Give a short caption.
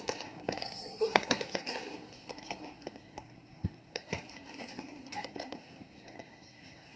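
Rustling and crinkling with many scattered clicks and light knocks as small objects such as pens are handled close to the microphone.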